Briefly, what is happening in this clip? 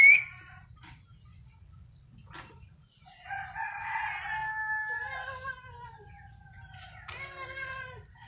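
A person whistling to call cats.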